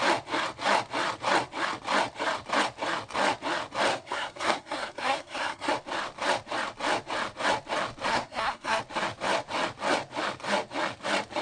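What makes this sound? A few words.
hand saw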